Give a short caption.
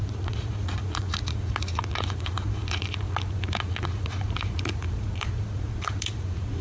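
Foil wrapper of a Pokémon booster pack being peeled open by hand along its crimped top seal: many irregular sharp crackles and crinkles, over a steady low hum.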